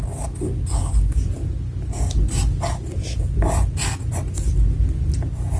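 Pencil scratching on paper as a shape is sketched: faint, short, irregular strokes, several a second.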